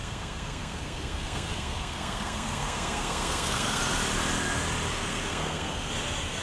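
Steady outdoor road-traffic noise: a low rumble with a hiss over it that swells a little about three and a half seconds in.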